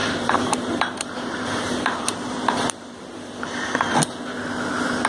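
A battery charger's terminal clip is tapped on and off a beehive frame's wire, making short, sharp sparking snaps, about ten at irregular intervals, over a steady low hum. The current heats the wire so that it melts into the wax foundation sheet.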